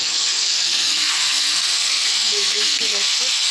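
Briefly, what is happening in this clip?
Boiled potato pieces frying in hot oil in a kadhai: a steady sizzle.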